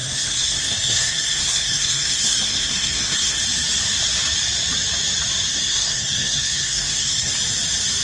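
Steady high-pitched drone of an insect chorus, even and unbroken, over a low rumble.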